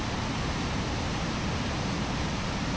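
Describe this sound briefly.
Upper Niagara River's class 6 whitewater rapids rushing. The sound is a loud, unbroken wash of water noise, heaviest in the low end.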